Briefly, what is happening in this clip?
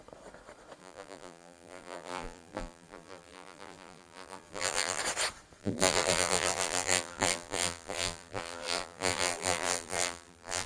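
A pencil eraser rubbing back and forth on a motorcycle seat cover, rubbing out the silver marking lines left by a leather pen. It starts as faint handling sounds.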